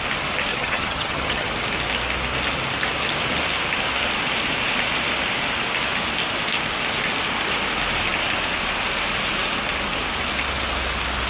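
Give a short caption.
Steady heavy rain falling on a street, with close individual drop hits throughout.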